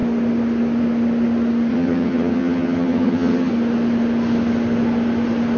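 A steady low hum, as of an electric fan or motor running, unchanged throughout, with a few faint light handling sounds around the middle.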